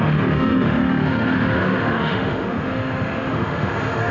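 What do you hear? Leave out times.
Steady road traffic noise.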